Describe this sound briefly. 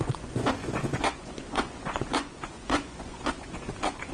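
A person chewing a mouthful of rice and kimchi up close.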